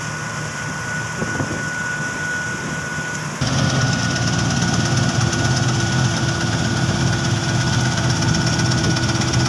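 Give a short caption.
Combine harvester running as it cuts standing wheat: a steady engine drone with the whir of its machinery and a thin steady whine.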